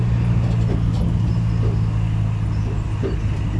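Sightseeing bus running at steady speed, heard from its open top deck: a steady low engine hum with road and traffic noise.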